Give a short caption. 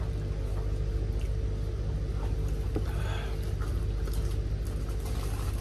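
Steady low electrical hum from the glass-door display refrigerator.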